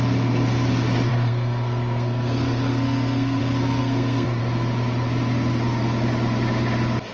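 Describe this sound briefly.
Lathe motor running with a steady electric hum, driving spinning buffing wheels.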